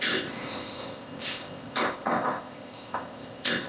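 A handful of short, irregular knocks and clicks from a screwdriver and hands working at the black aluminium frame of a glass terrarium as a corner screw is lightly tightened.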